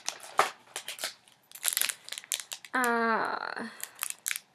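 Snack packaging crinkling and rustling as it is handled, with a short hummed voice sound about three seconds in.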